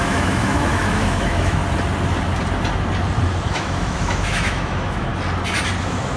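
Class 180 diesel multiple unit running at low speed, its underfloor diesel engines giving a steady low rumble. A few light clicks come in the second half.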